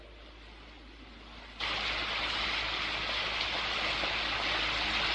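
Steady hiss of rushing, falling water, cutting in abruptly about one and a half seconds in over a faint background hiss.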